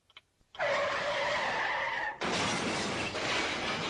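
Car tyres skidding on an icy, slick highway as vehicles lose grip and slide. A couple of faint clicks are followed, under a second in, by a loud steady-pitched squeal. After about a second and a half it gives way to a rougher skidding noise.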